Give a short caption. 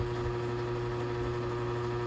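A steady machine hum made of several even tones, with a few faint clicks.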